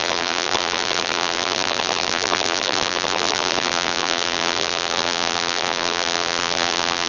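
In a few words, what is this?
dragster engine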